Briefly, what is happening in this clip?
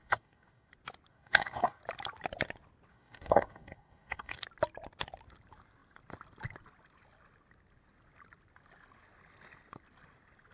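Water splashing and slapping around a camera held at the lake surface.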